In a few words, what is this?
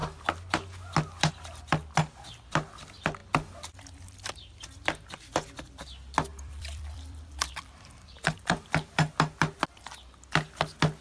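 knife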